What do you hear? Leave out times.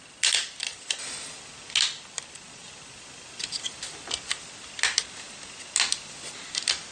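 Lego Technic pieces snapping together.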